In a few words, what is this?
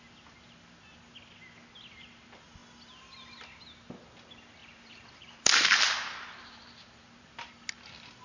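rifle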